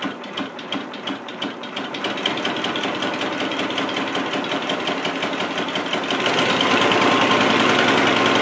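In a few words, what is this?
air motor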